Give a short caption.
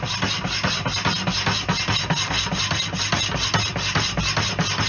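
Manchester Rapidor power hacksaw running, its blade cutting through steel flat bar: a steady, rhythmic rasp of the teeth on each stroke over a low, steady hum.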